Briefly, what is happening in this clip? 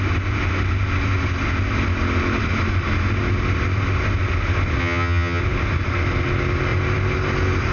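Honda RC51's 999 cc 90-degree V-twin engine running hard on track, its revs rising and falling several times through the corners. A loud steady rush of wind on the onboard microphone covers much of the engine note.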